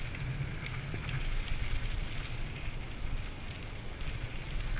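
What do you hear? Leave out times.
Wind rumble on a bike-mounted camera's microphone and bicycle tyres rolling over a crushed-gravel trail, with a few small clicks and rattles from the bike.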